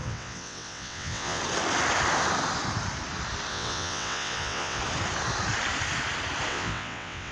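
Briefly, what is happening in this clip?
Black Sea waves breaking and washing up a pebble shingle beach, swelling in three louder surges, with wind buffeting the microphone.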